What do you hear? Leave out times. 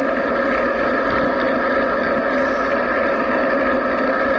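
Steady wind and rolling noise picked up by a camera mounted on a moving bicycle.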